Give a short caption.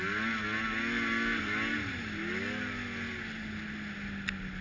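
Arctic Cat snowmobile engine running under way.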